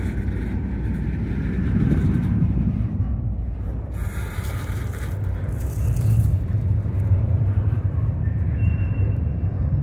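Double-stack intermodal train's well cars rolling past close by, a steady low rumble of steel wheels running on the rails.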